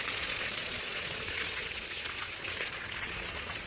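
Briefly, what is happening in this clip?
A steady stream of water pouring and splashing onto a soapy, soaked shag rug, rinsing the foam out of the pile.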